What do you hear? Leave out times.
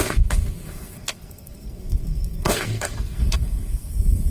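Daewoo K1A1 5.56 mm rifle fired in slow, deliberate single shots.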